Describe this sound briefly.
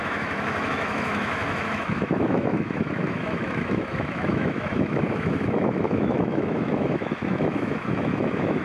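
Fire trucks' diesel engines running, a steady dense rumble.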